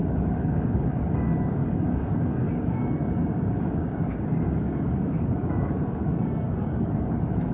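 Cabin noise inside an Airbus A350-1000 on final approach, with the flaps extended: a steady low rumble of its Rolls-Royce Trent XWB engines and the airflow, with faint steady tones above it.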